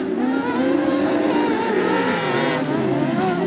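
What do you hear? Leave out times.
Several kart cross buggies racing together on dirt, their high-revving engines overlapping, each rising and falling in pitch as it accelerates and changes gear.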